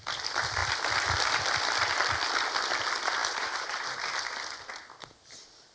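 Audience applauding, starting right away and dying out about five seconds in.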